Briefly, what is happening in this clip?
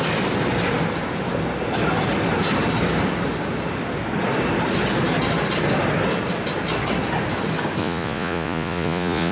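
Machinery of an automatic chicken slaughtering line running steadily: the overhead shackle conveyor and processing equipment make a continuous clattering din, with scattered metallic clicks.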